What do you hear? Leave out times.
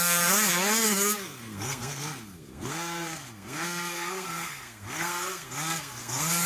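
Two-stroke petrol engine of a 1/5-scale Maverick Blackout MT RC monster truck, fitted with a DDM Racing tuned pipe, revving up and down again and again as the truck is driven.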